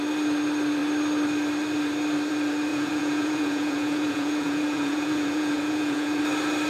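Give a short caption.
Vitamix 5200 blender's motor starting at a low speed, its whine rising in steps as the variable speed dial is turned up.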